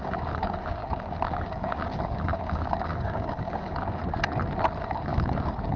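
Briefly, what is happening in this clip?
Mountain bike ridden fast over a rough dirt and mud track, heard from a camera on the rider: a steady rush of wind on the microphone and tyre noise, broken by frequent rattling clicks and knocks as the bike goes over bumps.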